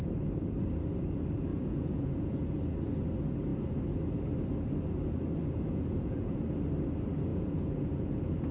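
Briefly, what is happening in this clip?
Steady cabin noise of an Airbus A320neo in its climb, heard from a window seat beside the wing: a loud, even low rumble of the CFM LEAP-1A turbofans and the rushing air, with a faint steady hum running through it.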